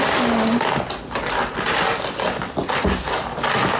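Plastic LEGO pieces clicking and rattling against each other and the plastic tub as hands rummage through a bin of loose bricks: a run of quick, irregular clicks.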